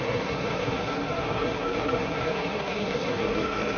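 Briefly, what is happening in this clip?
Bell 47G helicopter's piston engine and rotor running steadily during lift-off and climb-out, heard from inside the cabin.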